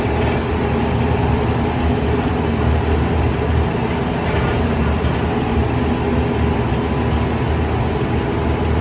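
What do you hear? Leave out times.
Diesel engine of a Horyong truck-mounted ladder lift running steadily to power the raised ladder.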